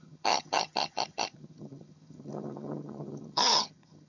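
Latex squeeze dog toys with grunter voices: five quick grunts about a quarter second apart, then after a soft stretch of rustling noise, one longer, louder grunt near the end.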